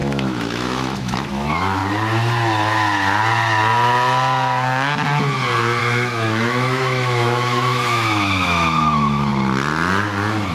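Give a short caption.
Stunt motorcycle engine held at high revs, its pitch wavering up and down without a break as the throttle is worked.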